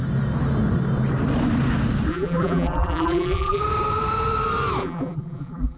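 FPV racing quadcopter's brushless motors and propellers whining over a rush of wind. The whine rises steeply in pitch about two and a half seconds in as the throttle is opened, holds, then drops away about five seconds in.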